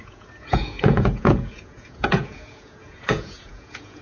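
Several knocks and thuds of a bowl against the rim of a cooking pot as ground egusi paste is tipped and shaken out into it. There is a quick cluster of knocks about a second in, then single knocks at intervals.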